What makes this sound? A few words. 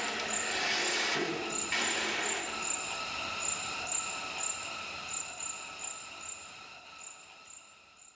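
bass clarinet and accordion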